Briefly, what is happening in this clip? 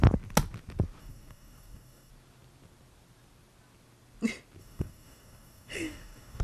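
Handling noise: the phone's microphone bumped and rubbed several times as the camera is moved in close.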